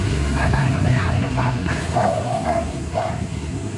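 Indistinct voices of people talking over the low, steady hum of a vehicle engine, which fades out about two seconds in.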